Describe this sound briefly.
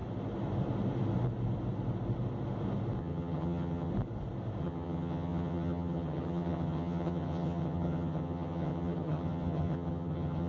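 Steady running noise of a moving road vehicle: a continuous low engine and road hum at an even speed, with some wind noise.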